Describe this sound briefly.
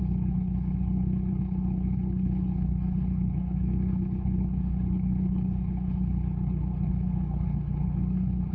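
2015 Subaru WRX's turbocharged FA20 flat-four running through a catless J-pipe and single-wall axle-back, heard right at the tailpipe.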